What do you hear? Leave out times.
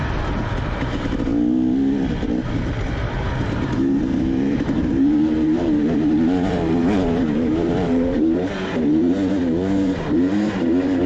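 Dirt bike engine revving up and down as the rider works the throttle through the gears.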